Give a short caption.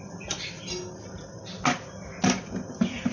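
Cracked green olives tumbling out of a plastic bag into a plastic colander.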